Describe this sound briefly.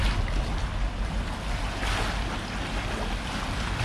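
Wind buffeting the microphone with a steady low rumble, over water washing against the shore, with a few louder splashes.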